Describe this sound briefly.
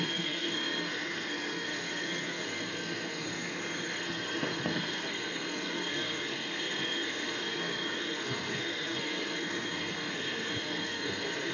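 Pet grooming dryer running steadily, a constant rush of air with a steady high whine on top.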